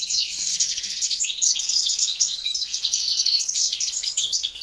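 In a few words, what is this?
songbird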